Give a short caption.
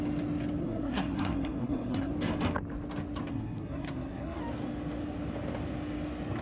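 JCB backhoe loader's diesel engine running steadily under load with a constant drone. Scattered knocks and clatter come from the bucket digging through soil and stones.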